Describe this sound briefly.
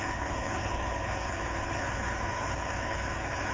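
A machine running steadily, a constant low hum with a higher whine held on one pitch and no change in speed.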